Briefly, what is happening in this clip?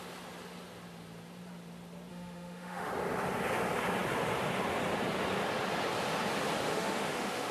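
Ocean surf on a sandy beach.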